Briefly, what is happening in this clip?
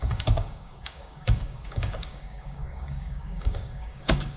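Typing on a computer keyboard.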